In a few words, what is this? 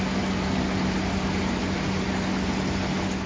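pump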